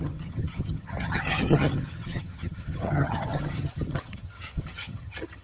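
Small dogs (Pomeranians) whining with short yips, about a second in and again around three seconds in, over a loud low rumble.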